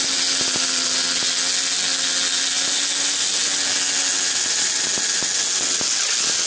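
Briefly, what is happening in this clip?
Electric jigsaw running, its reciprocating blade cutting through a dark wooden plank: a steady motor hum under a hissing sawing noise with small clicks.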